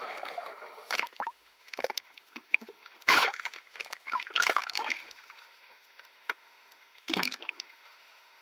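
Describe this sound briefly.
Seawater sloshing and splashing around a camera bobbing at the surface.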